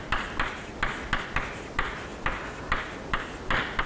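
Chalk writing on a blackboard: a quick, irregular series of about a dozen sharp taps and short scrapes, roughly three a second, as a word is chalked out in cursive.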